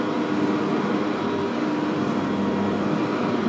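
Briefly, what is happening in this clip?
Upright vacuum cleaner running steadily, its motor giving a few constant tones over an even rush of air.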